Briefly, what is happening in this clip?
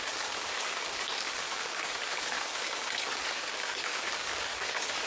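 A steady rain-like hiss fades in.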